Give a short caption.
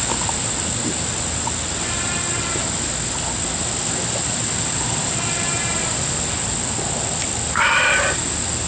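Steady high-pitched drone of insects, with a few faint short bird calls.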